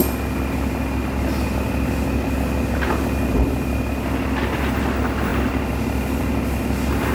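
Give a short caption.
A fishing boat's engine running steadily.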